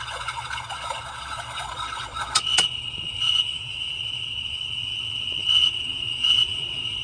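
A star projector night light's built-in speaker plays a recorded running brook. About two seconds in, two sharp button clicks switch it to a recorded night-insect track: a steady high cricket trill with a few louder pulses.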